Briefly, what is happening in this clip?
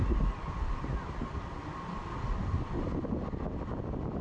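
Free-fall tower ride: wind buffets the microphone at the top while a faint steady tone hums.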